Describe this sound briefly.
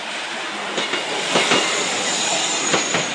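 PESA SA134 diesel railcar passing close by.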